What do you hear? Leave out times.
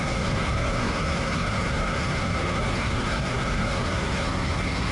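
Catamaran powerboat engine running at high revs near 80 mph.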